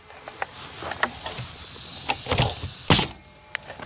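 A pneumatic nail gun fires once about three seconds in, a sharp shot driving a nail into a treated pine fence picket, with faint clicks of handling before it.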